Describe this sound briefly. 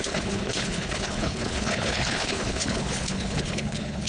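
Off-road vehicle engine pulling up a rough dirt trail, heard from inside the cab, its pitch rising and falling repeatedly with the throttle. Frequent short clicks and rattles from the cab and loose items jostling over the bumps.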